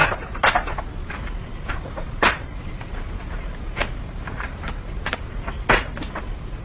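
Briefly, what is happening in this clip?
A series of sharp knocks.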